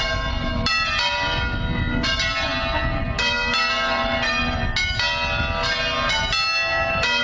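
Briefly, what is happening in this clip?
Peal of five hand-rung swinging church bells tuned to B3 (Si3), striking loudly in quick overlapping succession. This is the solemn five-bell concerto that calls the faithful to Mass.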